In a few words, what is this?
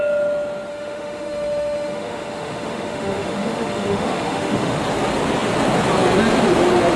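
temple bell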